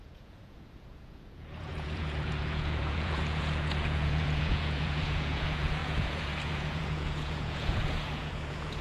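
Fast river water rushing around a kayak as it paddles through moving current, with wind rumbling on the camera microphone. The rushing comes up about one and a half seconds in and then stays steady, with a few short knocks from the paddle strokes.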